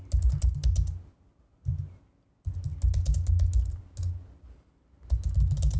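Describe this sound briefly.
Rapid clicking and tapping of typing on a computer keyboard, with dull thuds under the keystrokes. It comes in three bursts with short pauses between them.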